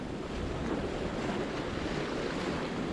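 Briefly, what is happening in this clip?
Ocean surf washing and breaking, with wind buffeting the microphone.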